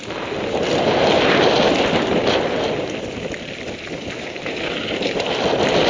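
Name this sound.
mountain bike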